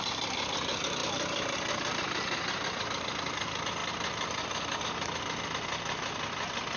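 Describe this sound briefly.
An engine idling with a fast, even knocking pulse.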